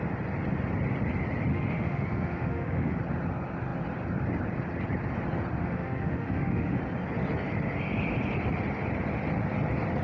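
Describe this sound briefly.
Motorcycle riding at speed: a steady rush of wind on the rider's microphone, with the engine running underneath.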